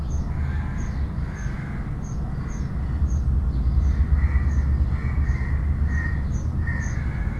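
Unedited background noise picked up by a Blue Snowball iCE USB condenser microphone with no one speaking: a faint low hum and hiss. Faint short high chirps repeat about twice a second over it.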